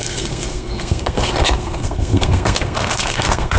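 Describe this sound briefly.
Foil trading-card pack wrappers crinkling and tearing as packs are ripped open by hand, amid scattered clicks and knocks of handling.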